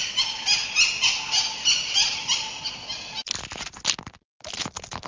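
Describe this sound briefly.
A run of animal calls.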